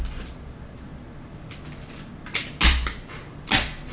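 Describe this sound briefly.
Trading cards and plastic card cases being handled and set down on a table.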